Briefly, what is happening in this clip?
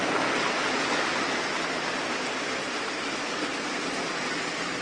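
OO-gauge model trains running on the layout: a steady rumble of wheels on rail with the hum of the locomotive motors.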